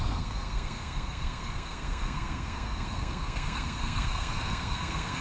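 Steady low rumble of wind on the microphone mixed with the wash of choppy sea surf.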